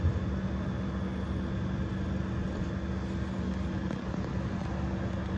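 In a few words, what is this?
motor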